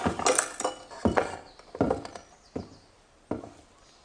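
A burst of clinking and knocking, then single footsteps on wooden boards, evenly spaced and fading as the walker moves away.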